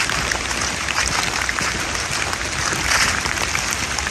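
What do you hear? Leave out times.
Rain falling in a forest onto trees and a floor of fallen leaves: a steady hiss with many separate drops ticking.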